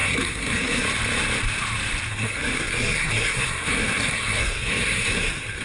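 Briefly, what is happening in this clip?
KTM 450 EXC enduro motorcycle's four-stroke single-cylinder engine, ridden hard, its pitch rising and falling over and over as the throttle is opened and closed, with clattering from the bike over rough ground.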